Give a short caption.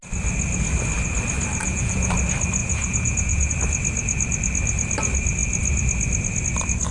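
Crickets trilling steadily at night, a high fast-pulsing chirr at two pitches, with a few sharp knocks over it.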